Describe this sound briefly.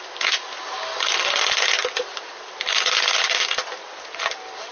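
Tarot cards being drawn from a deck and laid down one after another onto a spread on a table.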